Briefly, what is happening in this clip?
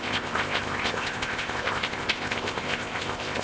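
Large stainless steel pots of pork-bone soup with dried radish greens boiling on the stove: a steady bubbling and crackling.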